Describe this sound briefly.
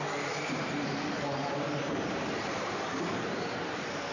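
1/10-scale electric 2WD off-road buggies racing on an indoor carpet track: motors whining, rising and falling in pitch as they brake and accelerate, over a steady loud din of the hall.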